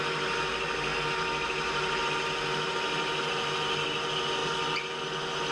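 Metal lathe drilling through aluminium with a large 23 mm drill bit fed from the tailstock under flood coolant: a steady, high-pitched cutting noise over the running lathe. The bit is getting blunt from years of use.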